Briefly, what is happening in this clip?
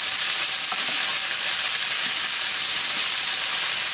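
Tofu, black bean, sweetcorn and courgette filling sizzling steadily in a non-stick frying pan while a wooden spoon stirs it.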